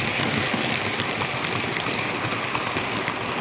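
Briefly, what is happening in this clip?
HO-scale model train, a Roco Renfe Class 307 diesel locomotive hauling tank wagons, running on the layout track.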